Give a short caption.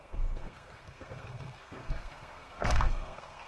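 A shallow brook running over stones.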